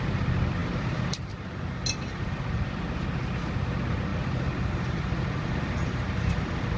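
Tow truck engine idling steadily, with two sharp knocks a little under a second apart about a second in; the second knock rings like metal.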